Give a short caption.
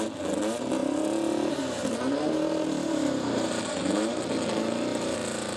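A VW Beetle drag car's air-cooled flat-four engine running and being revved over and over, the pitch climbing and falling many times.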